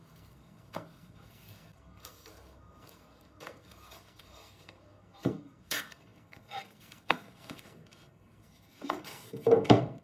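Household items being handled and set down: scattered knocks, taps and rubbing of wood and dishware, with a louder quick run of knocks near the end.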